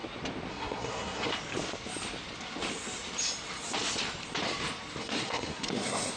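Passenger train running, heard from an open coach doorway: a steady rush of running noise with irregular sharp clacks and knocks from the wheels on the rails, more frequent in the second half.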